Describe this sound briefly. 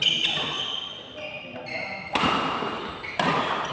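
A badminton doubles rally in a large echoing hall: sharp cracks of rackets striking the shuttlecock, a few louder smashes, with players' voices and shouts throughout.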